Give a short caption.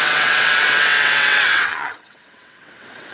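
Model aeroplane motor and propeller running at a steady high pitch, heard from a camera mounted on the nose, with wind rush over the microphone.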